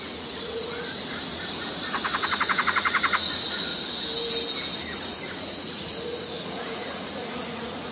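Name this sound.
animals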